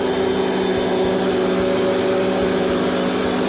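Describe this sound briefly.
Riding lawn mower's engine running steadily at a constant speed while the mower drives and cuts grass.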